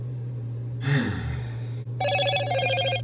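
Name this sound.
phone ring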